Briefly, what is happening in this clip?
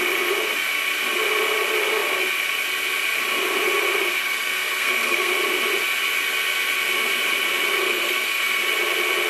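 Belt grinder running with a steady high whine while a small metal knife-handle fitting is ground against the belt over a small contact wheel.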